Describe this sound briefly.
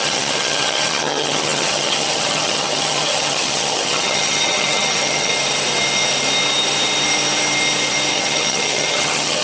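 Biesse Rover 322 CNC router working: a steady machine noise with several held tones over a rushing hiss.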